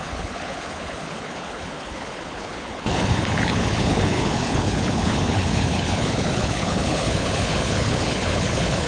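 Rushing water of a waterfall, a steady noise that gets abruptly louder about three seconds in.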